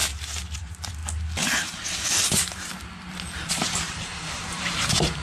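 Vinyl LP sleeves being flipped through and pulled from a cardboard box: soft rustling of sleeves and shrink-wrap with several sharp clicks and knocks as records tap against each other, over a low steady hum.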